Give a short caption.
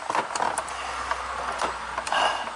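A few light metallic clicks and taps of hand tools being picked up and handled, with the worker's breathing between them.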